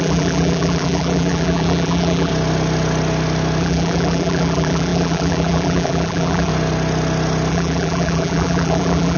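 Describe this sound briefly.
Wet/dry shop vacuum running with its hose down a pipe, sucking hard, over the steady running of a small petrol engine, likely a generator.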